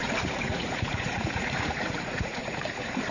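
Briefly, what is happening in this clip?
Small spring-fed stream running over rocks, a steady wash of water.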